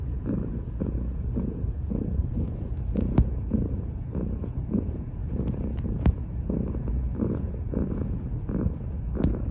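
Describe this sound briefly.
Domestic cat purring steadily while being stroked, a rhythmic pulsing purr, with a few brief clicks now and then.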